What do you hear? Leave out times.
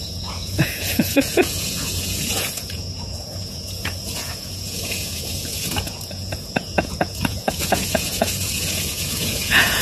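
A large dog snapping its jaws at the spray from a garden hose.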